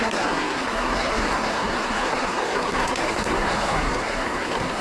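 River water rushing steadily, with a few faint high ticks over it.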